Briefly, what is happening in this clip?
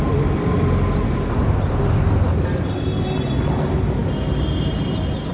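Outdoor ambience.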